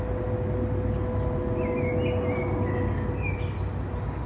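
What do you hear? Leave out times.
Boeing 777 jet engines heard from the ground as the airliner flies overhead: a steady low rumble with a faint, even whine running through it.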